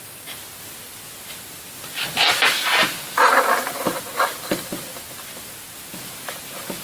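Small plastic clicks and taps as a Playmobil lantern and figure are handled and the lantern is pushed into the figure's hand. The clicks begin about two seconds in, come in a loose cluster for a few seconds, and a few fainter ticks follow near the end.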